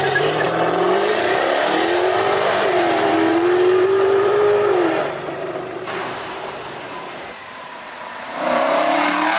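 Jaguar F-Type V8 S's supercharged V8 accelerating hard, engine note climbing with a shift about 2.5 s in, then dropping off as it lifts about 4.5 s in. Near the end another car's engine revs briefly and loudly.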